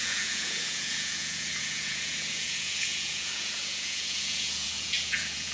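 Ginger beer poured slowly from a can over ice, fizzing with a soft steady hiss, with a few faint ticks, two close together near the end.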